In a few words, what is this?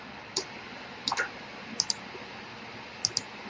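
computer mouse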